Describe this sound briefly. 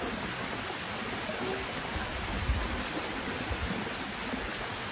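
Steady rushing of a small waterfall pouring down a rock face into a pool.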